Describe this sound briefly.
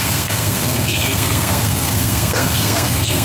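Taro stems sizzling in hot oil in a stainless-steel wok as they are stir-fried, with a metal spatula clinking against the wok now and then.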